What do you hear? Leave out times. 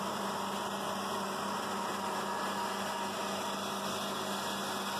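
John Deere tractor engine running steadily at working speed, driving a New Holland 1412 disc mower-conditioner as it cuts standing hay. A steady hum sits under the engine the whole time.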